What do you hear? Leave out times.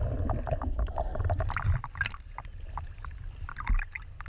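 Water splashing and sloshing with many small crackling clicks.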